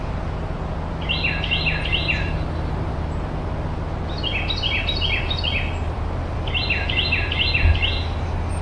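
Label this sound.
songbird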